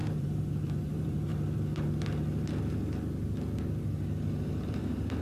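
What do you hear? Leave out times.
An engine idling, a steady low rumble, with a few sharp clicks scattered through it.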